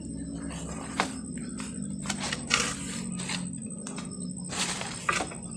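Footsteps and rustling through leaf litter and undergrowth, with a handful of short, sharp crunches or snaps, over a steady low hum.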